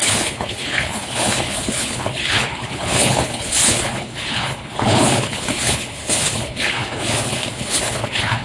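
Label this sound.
gym chalk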